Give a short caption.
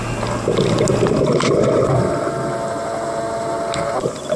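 Muffled underwater sound heard through a camera housing.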